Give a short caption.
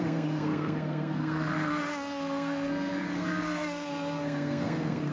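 GT3 race cars passing one after another through a corner, with no gap between them.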